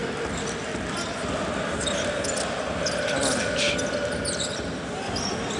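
Basketball being dribbled on a hardwood court, over the steady noise of an arena crowd.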